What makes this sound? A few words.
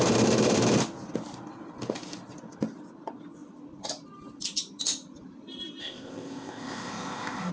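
sewing machine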